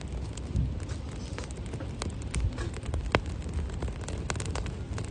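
Split firewood burning in a metal fire pit, crackling with scattered sharp pops over a low steady rumble.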